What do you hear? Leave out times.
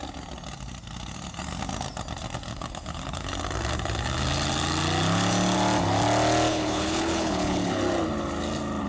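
Formula Offroad buggy's V8 engine revving hard under full load as the buggy climbs a steep sand wall.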